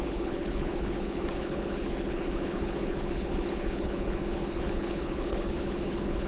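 A steady machine hum that holds one pitch, like an idling motor or engine. Light clicks, mostly in pairs, come at uneven gaps over it.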